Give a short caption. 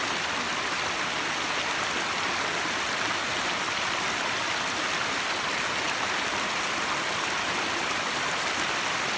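Mountain stream rushing over rocks and small cascades: a steady, unbroken rush of water.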